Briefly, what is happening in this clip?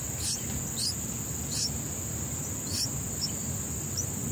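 A steady high insect drone runs throughout.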